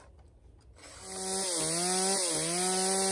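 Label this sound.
chainsaw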